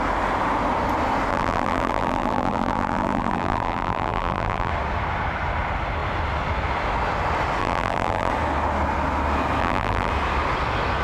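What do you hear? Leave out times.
Boeing 757 airliner on approach.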